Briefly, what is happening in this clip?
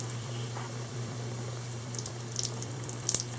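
Steam collapsing against water trapped in the dips of a wavy clear hose, in small condensation-induced water hammer events.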